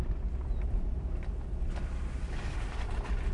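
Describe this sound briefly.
Off-road 4x4 driving along a rutted dirt track: a steady low engine rumble with road noise. Rushing noise swells up several times, and a few sharp knocks come late on.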